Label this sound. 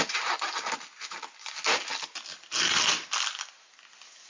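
knife chopping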